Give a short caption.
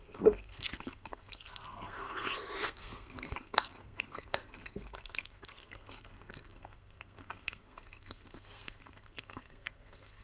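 Close-miked chewing and crunching: repeated crisp bites into breaded chicken schnitzel, with a steady run of small crackles as it is chewed.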